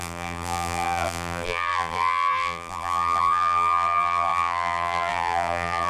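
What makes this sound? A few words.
cheerleaders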